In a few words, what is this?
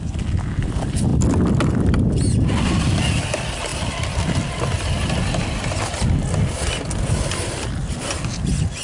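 RC truck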